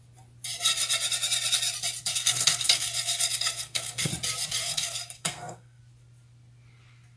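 Wire whisk stirring fast in a metal saucepan of strawberry puree, the wires scraping against the pan in quick strokes. It starts under a second in and stops after about five seconds.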